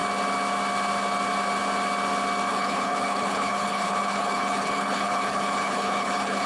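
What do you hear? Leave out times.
Metal lathe running steadily while turning a metal roller with a cutting tool.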